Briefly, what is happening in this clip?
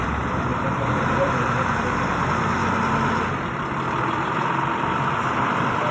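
Hino bus's diesel engine idling steadily.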